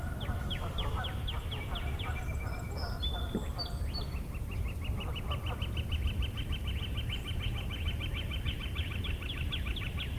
River Rd, Linn Grove, IN, USA - Wabash River sounds, River Road, near Linn Grove, IN
Wabash River sounds, River Road, Linn Grove, IN